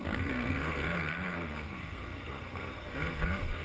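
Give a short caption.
Motocross bike engine, heard from a helmet-mounted camera, revving up and down over and over as the rider opens and closes the throttle and shifts through the gears while riding the dirt track.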